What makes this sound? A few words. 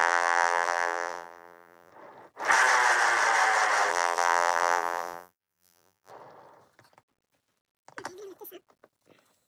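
spinner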